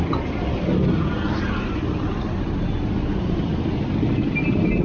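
Busy street traffic: car and motorcycle engines running close by in a steady low rumble, swelling as vehicles pass about a second in and again near the end.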